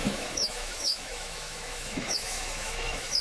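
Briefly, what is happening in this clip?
Wood being worked by hand.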